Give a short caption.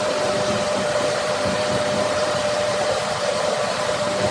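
Steady hiss with a constant high-pitched whine running under it, like a small fan or electrical equipment.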